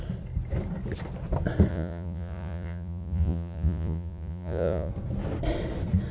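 Brass air fittings and a pressure gauge being handled and screwed together, with scattered small metal clicks and taps over a steady low rumble. A man grunts and breathes hard with the effort a couple of times.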